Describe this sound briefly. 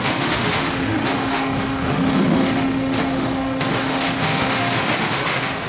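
Husky HyPET 400 PET preform injection molding line running: a loud, steady machine hum with a droning tone.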